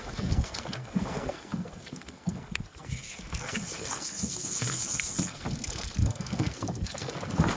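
Water slapping and knocking against an aluminium boat's hull, with oar and boat knocks and wind buffeting the microphone. A high steady hiss runs for about two seconds near the middle.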